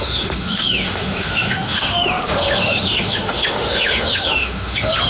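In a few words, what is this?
chicken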